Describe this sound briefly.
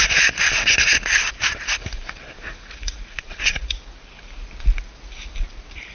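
Footsteps through leafy forest undergrowth.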